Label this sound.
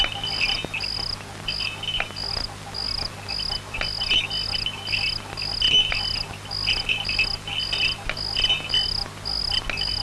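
cricket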